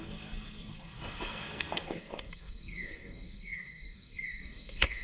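Night chorus of insects: several steady high-pitched ringing tones. From about halfway in, a short falling chirp repeats about every 0.7 s, and a single sharp click sounds near the end.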